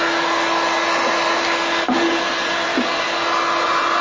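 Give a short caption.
Electric heat gun running steadily, its fan blowing with a constant hum, while it is used to soften old varnish on wood.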